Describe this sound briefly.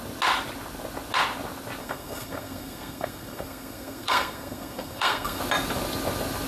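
Kitchen knife slicing cherry tomatoes on a wooden cutting board: about six sharp knocks of the blade meeting the board at uneven intervals, with a few fainter taps.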